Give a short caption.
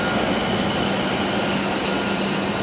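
W7 series Shinkansen train running into the platform and slowing, a steady rolling rumble under a whine that slowly falls in pitch.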